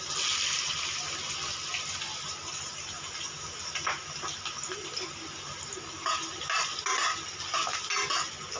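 Sliced onions dropped into hot oil in a pan, sizzling, the hiss loudest at first and then easing off. From about five and a half seconds in, a spoon clinks and scrapes against the pan as the onions are stirred.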